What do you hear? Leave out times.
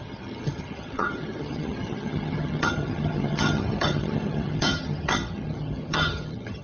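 Hammer striking a steel hoe while its wooden handle is being fitted: about ten sharp blows at an uneven pace, each with a short metallic ring.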